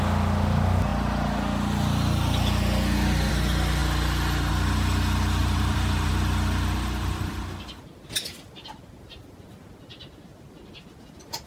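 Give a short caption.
Small engine of a walk-behind tractor idling steadily.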